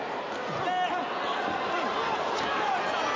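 Boxing-arena crowd: many overlapping voices chattering and calling out around the ring.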